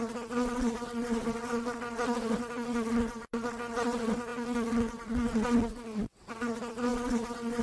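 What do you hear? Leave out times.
Fly buzzing in flight: a steady, low-pitched drone of beating wings whose pitch wavers slightly.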